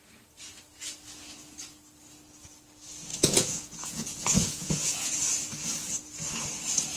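Wooden spoon stirring and folding thick, sticky whole-wheat bread dough in a stainless steel bowl, scraping and knocking against the metal. It starts about three seconds in after a quiet moment.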